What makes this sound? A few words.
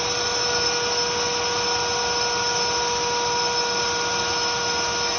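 ducted fan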